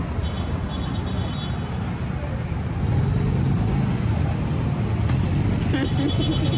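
Street traffic of cars and boda boda motorcycle taxis running past, a steady low rumble that grows louder about halfway through as a motorcycle comes close alongside.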